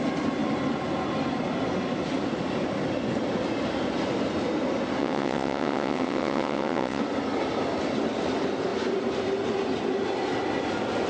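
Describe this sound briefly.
Freight train of empty stake wagons rolling past close by: a steady, loud run of wheel and rail noise as the wagons go by.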